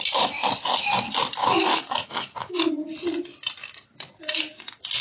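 Knife sawing through the crisp breadcrumb crust of a deep-fried bread roll: a rapid run of crackling crunches that thins out after about two and a half seconds, with a few more crunches near the end.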